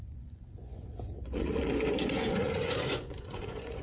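A small battery-powered toy train motor whirring as the engine runs along plastic track, for about two seconds in the middle.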